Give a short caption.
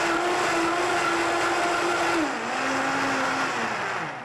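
Vitamix blender running at high speed, blending a green smoothie with a loud, steady whine.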